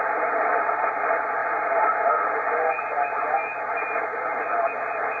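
Steady static hiss from an Icom IC-725 HF transceiver's speaker while it receives on 40-metre lower sideband with no station transmitting. The hiss is thin and muffled, cut off sharply at the top by the receiver's sideband filter.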